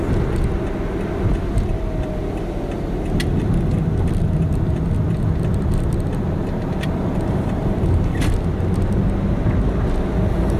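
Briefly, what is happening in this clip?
A car driving, heard from inside the cabin: steady engine hum and road and tyre noise.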